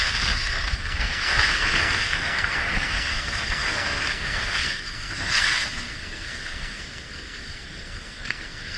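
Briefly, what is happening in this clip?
Skis sliding and carving on the artificial snow of an indoor slope: a steady scraping hiss that swells and fades with the turns, over a low rumble.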